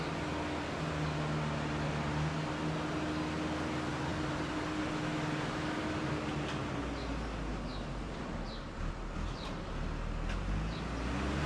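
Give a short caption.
Steyr 9094 tractor's 94 hp engine running steadily under heavy load, working hard to drive a feed mixer wagon filled with nearly 7 tons of mostly grass.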